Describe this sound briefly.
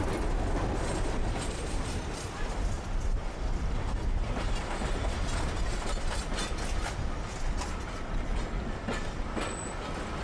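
Heritage diesel train running.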